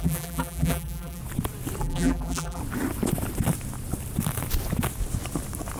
Recording of a horse grazing a grass in a field